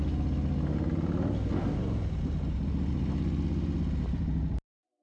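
Harley-Davidson V-twin motorcycle engine running loud and close, with a fast, even firing pulse as the bikes pull out. It cuts off suddenly near the end.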